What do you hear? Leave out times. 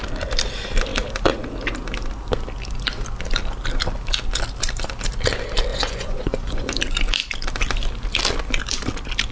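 Close-miked eating of small sea snails picked from their shells by hand: chewing and mouth sounds with many sharp clicks throughout.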